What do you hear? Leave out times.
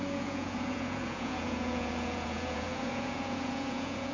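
Excavator's diesel engine working under load as the bucket digs wet clay, a steady engine note whose pitch dips slightly and recovers a couple of times.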